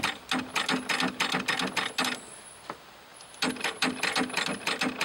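Yamaha EF3000iSEB inverter generator being cranked on its electric starter: a rapid, even clicking chatter with a low hum. It stops about two seconds in and starts again about a second later, as the start is tried twice. The engine is the one that failed with a broken piece of weld inside its cylinder head.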